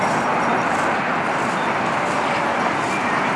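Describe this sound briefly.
Steady urban street noise with road traffic: an even, unbroken wash of sound with no single event standing out.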